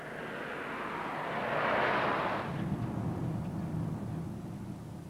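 Small van driving past on a wet road. Tyre hiss swells to a peak about two seconds in, then gives way to a steady engine hum.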